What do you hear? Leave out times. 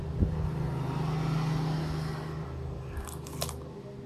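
Small shrink-wrapped cardboard box handled and turned in the hands: scattered crinkles and clicks of the plastic film.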